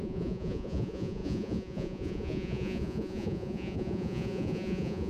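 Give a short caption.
Doggy Dog's Zinnecker roller coaster train rolling and clattering along its steel track, heard from a seat on the train.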